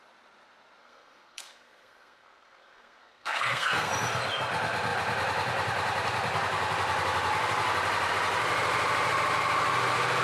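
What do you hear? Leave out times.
Kawasaki Vulcan S 650's parallel-twin engine is started from cold silence.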